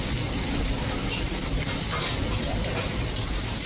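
Kobe beef sizzling as it fries on a hot cooking surface, a steady crackle with a short click about two seconds in.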